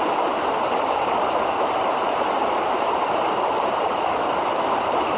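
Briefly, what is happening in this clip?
Shallow river rushing steadily over a rocky bed: a constant, even rush of water with no breaks.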